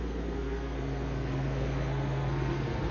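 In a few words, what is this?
machine hum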